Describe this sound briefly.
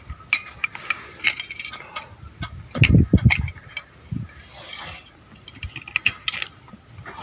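Scattered sharp metallic clicks and light scraping of a screwdriver and steel springs being worked into a combine's disc brake assembly.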